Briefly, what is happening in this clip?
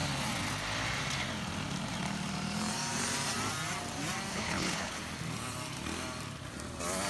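Several youth motocross bikes riding a dirt track, their engines revving up and falling back as they ride.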